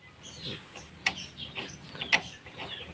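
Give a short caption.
Flywheel puller being threaded by hand into a Honda Supra X's magneto flywheel: irregular light metal clicks and scrapes. Chickens cluck in the background.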